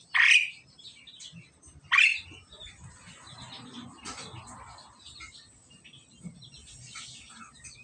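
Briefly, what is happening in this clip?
Asian pied starlings calling in a cage.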